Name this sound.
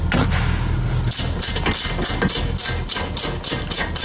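ratchet wrench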